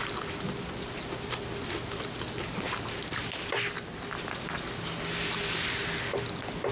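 Close-miked eating sounds: chewing, with a few short sharp clicks of a fork against the takeout bowl.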